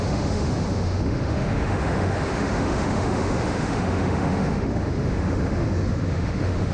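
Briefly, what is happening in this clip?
Aerobatic plane's engine running with air rushing over the airframe, heard from onboard: a loud, steady roar over a low hum.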